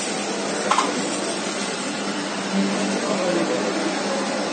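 Hand-held hair dryer blowing, a steady loud whooshing hiss with a low hum.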